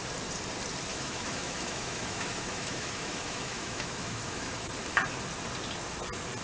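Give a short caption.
Vegetable Manchurian balls deep-frying in hot oil on medium heat: a steady sizzle.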